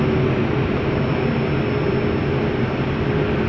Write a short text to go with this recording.
shotgun att the entrance door of the tower